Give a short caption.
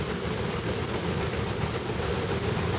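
Hard white wheat pouring from a grain cart's unloading auger into a steel trailer: a steady rushing hiss over a running tractor engine.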